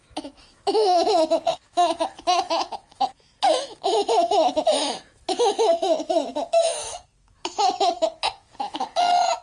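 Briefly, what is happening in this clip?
A baby laughing in runs of short, quick giggles, with some babbling in between.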